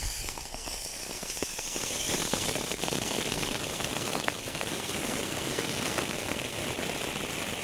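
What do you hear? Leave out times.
Four small strobe gold fountains burning together, a dense hissing spray of sparks with crackling.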